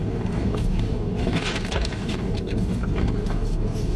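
Steady low rumble inside a car's cabin, with scattered light clicks and rustles over it, densest about one and a half seconds in.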